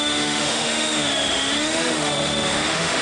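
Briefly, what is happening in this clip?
The small electric motor and propeller of a foam RC airplane buzzing in flight, with a high thin whine that rises and falls as the throttle changes, over a lower wavering hum.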